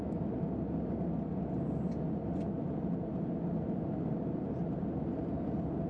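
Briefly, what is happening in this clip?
Steady cabin noise of an Airbus A320 at cruise, heard from inside the cabin: a constant rush of air with a low hum from its CFM56-5B engines under it.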